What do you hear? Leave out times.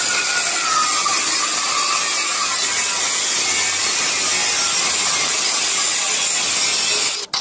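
GRAND angle grinder with a thin cutting disc cutting through rusty steel angle, a steady high grinding hiss.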